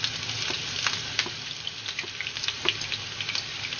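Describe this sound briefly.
Sliced onions dropped into hot oil and sizzling in a frying pan, stirred with a wooden spatula, with crackling pops over a steady hiss.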